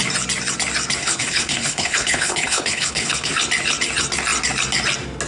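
Pancake batter being stirred briskly in a glass bowl: a utensil scraping and clicking against the glass in quick, even strokes, several a second.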